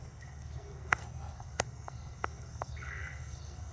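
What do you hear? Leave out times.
Shallow creek water sloshing and splashing from wading.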